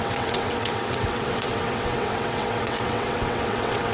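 Chicken skin frying in hot coconut oil: a steady sizzle with sharp pops and crackles scattered through it, the skin still popping as it crisps. A steady hum runs underneath.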